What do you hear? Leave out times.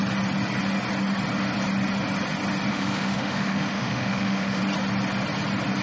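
A steady machine-like hum.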